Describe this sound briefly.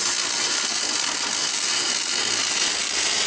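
Electric arc welding of steel: a steady crackling hiss with scattered small pops.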